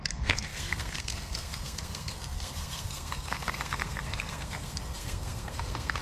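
Aerosol spray paint can fitted with a fat cap, spraying paint onto a wall: a hiss in repeated strokes, with scattered clicks and rattles.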